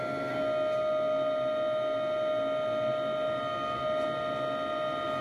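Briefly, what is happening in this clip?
MacGregor ship deck crane's hydraulic drive running with a steady whine, heard from the operator's cab.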